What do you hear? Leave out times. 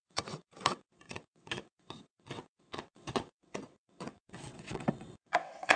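Food packaging and clear plastic storage bins being handled: plastic bags crinkling, and many quick taps and clacks as bags, pouches and packages are set into the bins.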